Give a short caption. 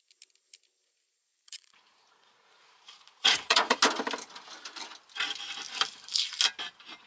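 Hand-tool work on kitchen fittings.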